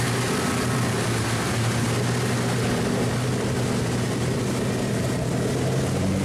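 Motorboat engine running steadily at speed while towing a rider, over the rush of the boat's wake.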